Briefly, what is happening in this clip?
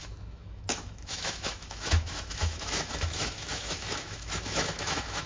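Kitchen handling sounds during food preparation: scattered clicks, clinks and rustling.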